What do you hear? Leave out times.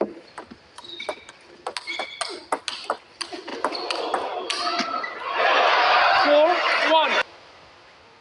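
Table tennis rallies: sharp clicks of the ball off the bats and table in quick succession.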